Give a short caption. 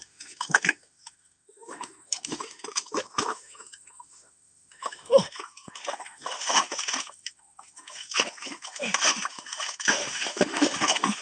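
Wet mud and shallow muddy water stirred by hands and feet.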